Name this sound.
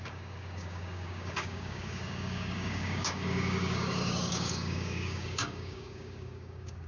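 starter motor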